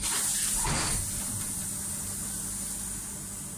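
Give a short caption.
Tram doors of an old Utrecht sneltram closing.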